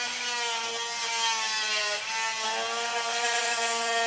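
Angle grinder with an abrasive disc grinding away rock matrix around a fossil, running with a steady whine that dips slightly in pitch about two seconds in as the disc bears on the rock.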